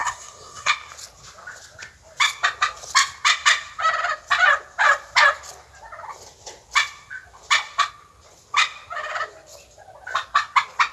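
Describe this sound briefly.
Domestic fowl calling in quick rattling runs of short calls.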